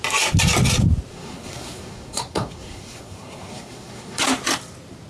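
A mason's steel trowel scraping and scooping mortar for about a second, then two quick clinks, and another short scrape near the end.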